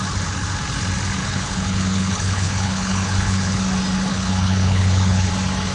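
Kubota DC70 Plus rice combine harvester running as it cuts, a steady diesel engine hum mixed with the noise of its cutting and threshing machinery, getting a little louder about four seconds in as it comes closer.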